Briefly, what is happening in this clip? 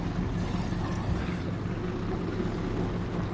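Steady low hum with wind and water noise on a boat.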